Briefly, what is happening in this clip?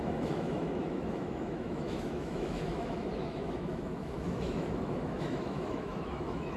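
R46 subway train running into an underground station past the platform: a steady rumble of the cars with clicks of the wheels over rail joints.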